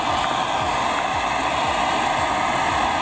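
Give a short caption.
Portable gas torch flame burning loudly and steadily, heating a copper tube joint on a refrigerator compressor for brazing with silver rod.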